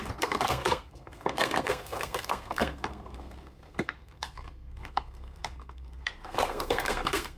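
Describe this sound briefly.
Clear plastic blister packaging of a toy set being handled and pulled open by hand.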